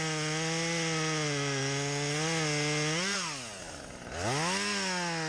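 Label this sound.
chainsaw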